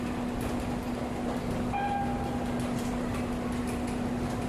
Hong-Kong::Sonar Subway, Causeway Bay Station
广东, 中华人民共和国/China